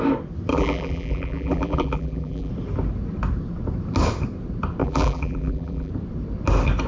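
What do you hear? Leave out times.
A small metal keychain opener tool clicking and knocking against a glass beer bottle's crown cap as it is worked to pry the cap off, the cap not yet giving.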